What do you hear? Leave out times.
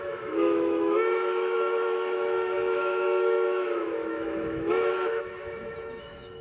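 Diesel locomotive's multi-chime air horn sounding the grade-crossing signal: two long blasts, a short one and a final long one, over the rumble of the train.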